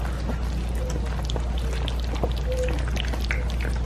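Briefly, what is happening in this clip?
Several three-week-old puppies lapping and smacking at wet mush in a steel pan, a string of small wet clicks and slurps.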